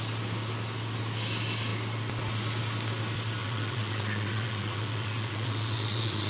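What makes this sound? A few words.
crane engine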